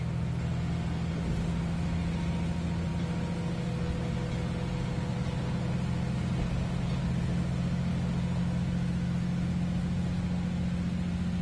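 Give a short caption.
Diesel train engine running with a steady low hum.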